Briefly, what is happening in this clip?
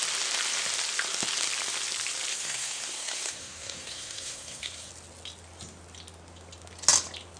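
Crumbed chicken wings deep-frying in lard in a wok: a steady, loud sizzle of hot fat.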